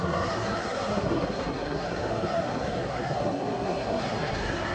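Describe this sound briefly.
Sur-Ron electric dirt bike's motor whining under throttle at road speed, its pitch climbing slowly, under heavy wind rush on the microphone.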